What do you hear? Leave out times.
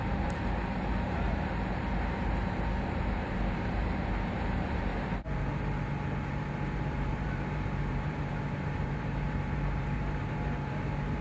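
Steady drone of fireboat engines and fire pumps running, across several short cuts between shots.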